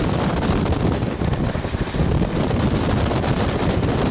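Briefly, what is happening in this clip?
Running rumble of a moving train heard from on board, with wind on the microphone.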